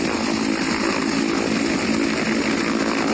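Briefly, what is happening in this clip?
A UH-1 Huey-type helicopter running close by at low height, its two-bladed rotor making a fast chop over a steady engine noise.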